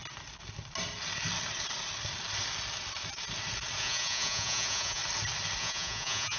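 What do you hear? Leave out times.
Diced onion and tomatoes sizzling in a stainless steel frying pan while being stirred with a metal spoon.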